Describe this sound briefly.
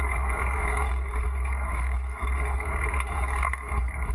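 Steady low rumble of wind and riding noise on a bike-mounted GoPro's microphone while cycling along a street.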